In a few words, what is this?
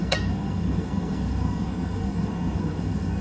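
spoon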